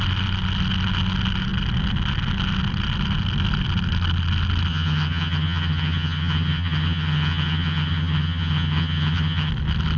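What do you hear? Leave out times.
Microlight aircraft engine and propeller running in flight, heard from inside the cockpit over a steady rush of airflow.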